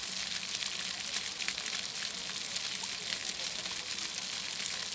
Park Stary im. Księcia Józefa Poniatowskiego, Białystok, Polska - fontanny-Teatr Dramatyczny
fontanny na Placu Józefa Piłsudskiego przed Teatrem Dramatycznym im. Aleksandra Węgierki
województwo podlaskie, Polska, European Union, 7 May